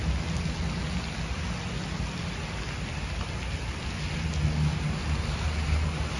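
Fountain jets splashing steadily into a pool, a continuous hiss of falling water, with a low rumble underneath.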